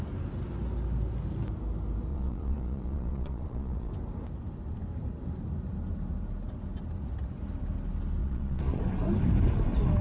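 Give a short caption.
Street ambience with a steady low rumble of traffic and indistinct voices at times, changing abruptly at several points.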